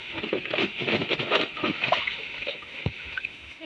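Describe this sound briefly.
Hand splashing and groping in shallow muddy ditch water among weeds: a run of small irregular splashes and rustles.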